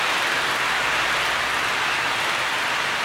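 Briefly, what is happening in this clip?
HO-scale model container train running along its track.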